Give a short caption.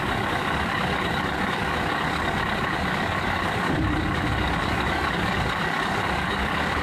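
Scania tractor unit's diesel engine running steadily while the hydraulics lower the tipper trailer's body, with a couple of dull knocks as it comes down.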